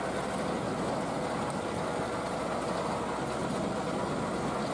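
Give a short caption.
Landini 8860 tractor's four-cylinder Perkins diesel running steadily under load, driving a rear rotary tiller whose blades churn through dry stubble soil. A steady hum from the drive sits over the engine and soil noise.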